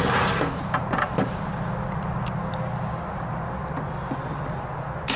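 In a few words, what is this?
cordless drill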